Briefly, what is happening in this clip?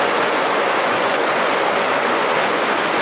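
Shallow alpine creek rushing over a bed of rocks and cobbles in a steady, unbroken rush of water.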